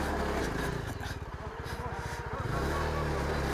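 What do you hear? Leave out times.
Single-cylinder adventure motorcycle engine running on a rough trail, its note rising and falling with the throttle, with people's voices talking over it at times.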